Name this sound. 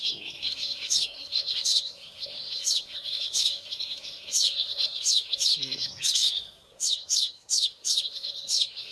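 birds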